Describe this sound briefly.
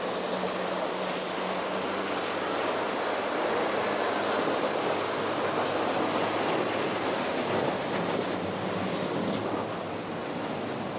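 Surf and churning whitewater with a low, steady boat-engine drone underneath.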